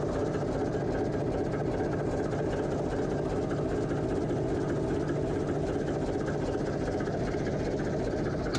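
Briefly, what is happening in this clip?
TEM2UM locomotive's six-cylinder PD1M diesel engine running steadily, heard from inside the engine compartment.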